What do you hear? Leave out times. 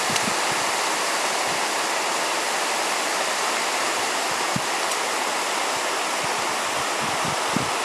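Steady rushing noise with scattered brief low bumps.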